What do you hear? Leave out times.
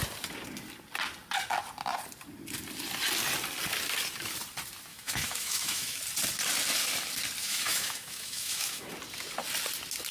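Dry bamboo leaf litter crackling and rustling as leaves and soil are dug and scraped away around a bamboo shoot, with a few sharp knocks and crunches.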